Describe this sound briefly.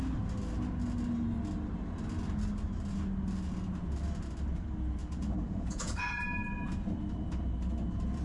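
Tram running along the track: a steady low rumble of steel wheels on rails.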